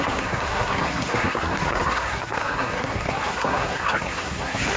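Wind buffeting the microphone on the open deck of a moving tour boat, over a steady low rumble of the boat under way and water rushing along the hull.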